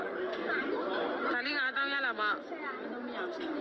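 Chatter of several people talking at once, with one voice standing out in the middle.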